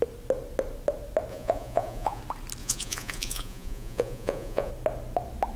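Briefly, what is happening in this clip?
Close-miked ASMR mouth sounds: quick wet tongue clicks and pops in runs.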